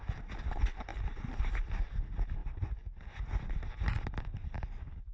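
Loud crackling, rubbing and knocking from a chest-mounted GoPro being jostled on its harness as the runner moves off, with dull low thumps. The noise drops away sharply near the end.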